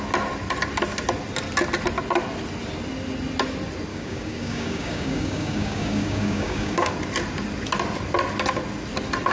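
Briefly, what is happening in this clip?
A spoon scraping and tapping against a blender jug while scooping thick blended frappe into a plastic cup, heard as scattered clicks and knocks in several bunches.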